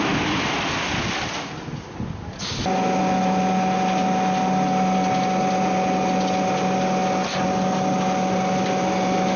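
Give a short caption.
Atlas RM 1050 mini concrete batching plant running.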